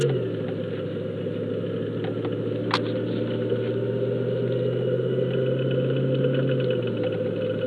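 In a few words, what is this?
car engine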